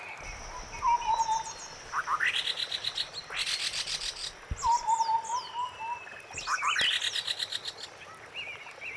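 White-browed scimitar babbler calling: short, low, fluty hoots, each answered by a burst of fast, high, rattling chatter. The exchange comes twice, about four seconds apart.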